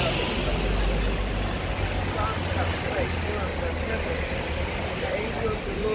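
Low rumble of heavy street traffic, loudest in the first couple of seconds, as a double-decker bus pulls past close by.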